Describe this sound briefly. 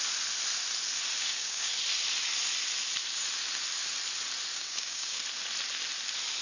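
Pork chops sizzling as they sear in hot oil in a frying pan.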